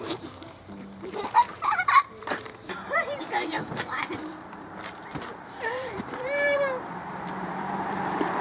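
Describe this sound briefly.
Children's voices in short wordless calls and exclamations, mixed with crinkling and scraping as a heavy plastic-wrapped peat moss bale is hauled and handled on asphalt.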